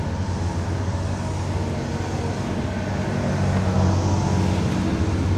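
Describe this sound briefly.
Pressure washer running and spraying snow foam through a foam gun onto the car: a steady hiss over a low motor hum.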